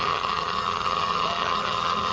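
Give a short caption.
A small motor humming steadily at one even pitch, with faint voices behind it.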